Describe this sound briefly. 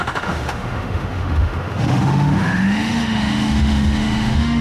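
Motor vehicle engine running.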